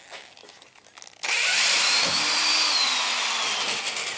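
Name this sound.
cordless drill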